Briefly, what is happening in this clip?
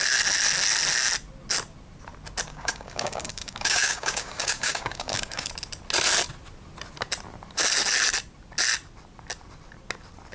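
Clockwork motor of a small plastic toy fire engine, its gears ratcheting in a string of short bursts.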